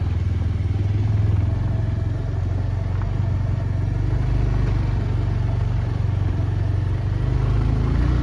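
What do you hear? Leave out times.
Diesel engine of a backhoe loader running with a steady low rumble.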